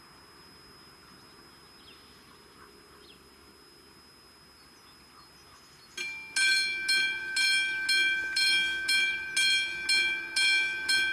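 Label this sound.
crossing bell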